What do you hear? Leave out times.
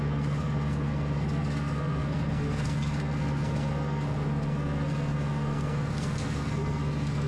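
Compact tractor engine running steadily under load, driving a flail mulcher that shreds thick blackberry brambles with a crackling, splintering noise over the drone.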